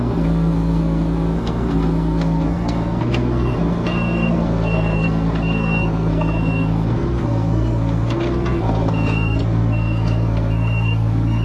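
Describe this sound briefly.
Mini excavator's diesel engine running, its note shifting as the hydraulics take load.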